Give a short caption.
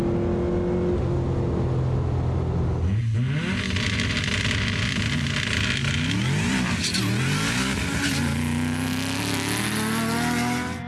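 V8 cars accelerating hard down a runway on drag passes, each engine note climbing and dropping back at every upshift. Part of it is heard from inside the cabin of a manual Holden Commodore.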